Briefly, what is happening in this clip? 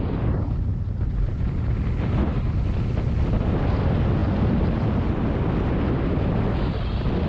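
Rushing airflow buffeting the microphone of a speedflyer in fast flight.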